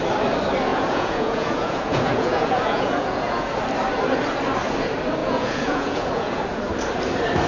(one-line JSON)
{"title": "Heraklion Airport, departure hall - hundreds of passengers waiting in lines for check-in", "date": "2012-09-30 20:15:00", "latitude": "35.34", "longitude": "25.17", "altitude": "38", "timezone": "Europe/Athens"}